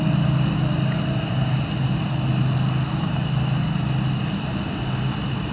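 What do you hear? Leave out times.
A steady low hum that slowly fades, over a steady high-pitched chorus of night insects.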